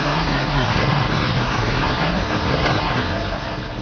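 Steady din of a running motor vehicle engine with street traffic noise, a low hum under a loud hiss. It dips briefly near the end.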